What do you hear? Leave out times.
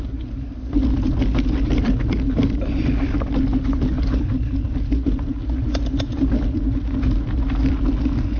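Mountain bike rolling down a rocky dirt trail. Tyres rumble steadily and the bike rattles and clicks over rocks.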